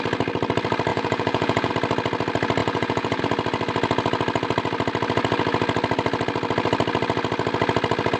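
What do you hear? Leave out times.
Small Chinese power-tiller-type diesel engine running steadily, driving an irrigation water pump, with rapid, even firing pulses.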